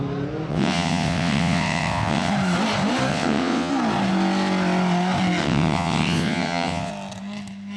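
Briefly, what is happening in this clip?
Rally cars driven flat out, engines revving up and down through gear changes, with tyre and gravel noise.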